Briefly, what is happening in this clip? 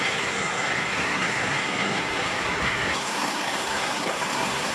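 Steady engine noise of heavy vehicles running.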